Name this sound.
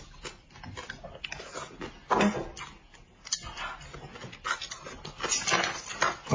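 noodle slurping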